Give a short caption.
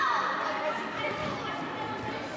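Indoor football in a large sports hall: children's voices shouting and calling over the play in loud spells, with the thuds of the ball being kicked and bouncing on the hall floor.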